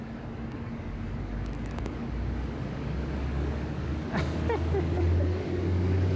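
Steady low rumble of a nearby motor vehicle engine, getting louder about four seconds in, when a short wavering higher-pitched sound also comes.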